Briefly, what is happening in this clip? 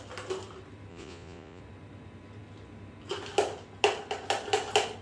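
Ice clinking and rattling in a metal cocktail shaker tin against the strainer as a shaken cocktail is double-strained into a glass, in four spells of quick clicks.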